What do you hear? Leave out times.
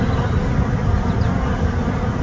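Honey bees buzzing at a hive entrance: a steady hum of many bees, with short high chirps scattered through it.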